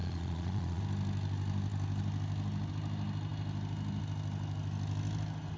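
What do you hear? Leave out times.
1958 Ford 641 Workmaster tractor's four-cylinder gasoline engine running steadily at low speed as the tractor is driven around.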